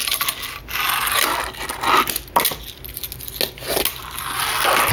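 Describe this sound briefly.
Fingerboard riding on wooden ramps and ledges: many sharp clicks and clacks from pops and landings, between stretches of wheels rolling and the board scraping along ledge edges.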